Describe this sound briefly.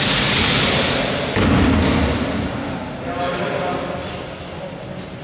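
Basketball bouncing on a hardwood gym floor, echoing in a large hall.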